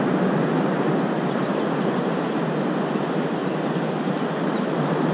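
Steady rush of sea surf and wind on the microphone, an even noise that holds one level throughout.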